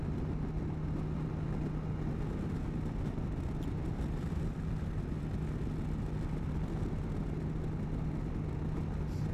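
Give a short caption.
BMW S1000 XR's inline-four engine running at steady cruising revs, one constant drone with no change in pitch, under heavy wind rush on the helmet-mounted microphone.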